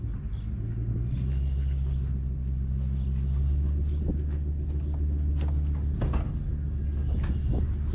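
Pickup truck towing a wooden flatbed wagon at low speed: a steady low engine-and-rolling rumble, with scattered knocks and rattles from the wagon.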